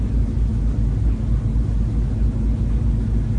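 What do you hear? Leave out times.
Steady low rumble with a faint constant hum.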